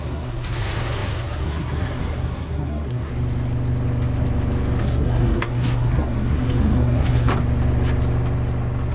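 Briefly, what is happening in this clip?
A fishing boat's engine and pot hauler running with a steady low drone while lobster pots are hauled aboard.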